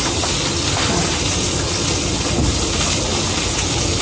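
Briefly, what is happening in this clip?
Salmon fillets frying in butter in a pan, a steady sizzle, with a few faint clicks and knocks now and then.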